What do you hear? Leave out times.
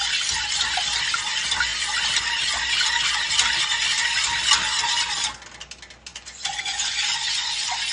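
Wire whisk beating a thin liquid sauce in a stainless steel saucepan: steady swishing and sloshing with light clinks of the wires against the pan.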